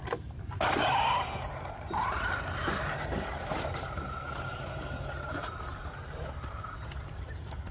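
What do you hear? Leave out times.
Radio-controlled monster truck driving: two loud bursts of acceleration.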